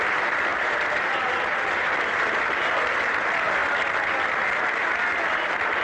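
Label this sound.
applause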